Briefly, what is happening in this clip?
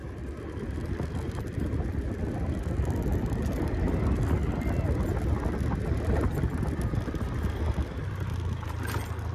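A vehicle's engine running steadily as it travels along a dirt road.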